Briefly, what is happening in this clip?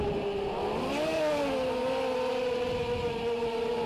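Brushless motors and propellers of a small FPV racing quadcopter, heard through its onboard camera, whining steadily with a pitch that rises and falls as the throttle changes.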